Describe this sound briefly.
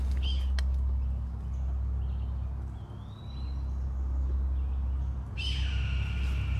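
A bird of prey screaming.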